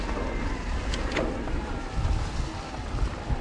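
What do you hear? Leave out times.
Wind rumbling on the microphone of a camera riding on an electric mountain bike, with tyre noise and scattered knocks and rattles from the trail.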